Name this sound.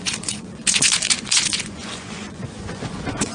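crinkling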